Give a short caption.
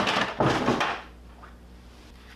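Rummaging through items on a garage storage shelf: clattering and scraping in several bursts.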